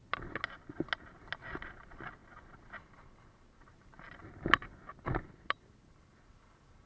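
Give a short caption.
Dull-edged skis clattering and scraping over a hard, icy piste.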